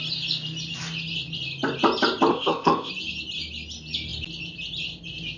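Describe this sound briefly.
Baby chicks peeping, a dense, continuous chorus of high chirps from many birds.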